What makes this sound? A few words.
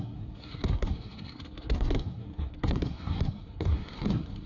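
fireworks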